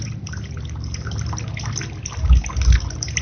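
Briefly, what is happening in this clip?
Tabletop bamboo fountain running: water trickling from several bamboo spouts and splashing into a pebble-filled basin, a steady splashing hiss with frequent irregular dull thumps.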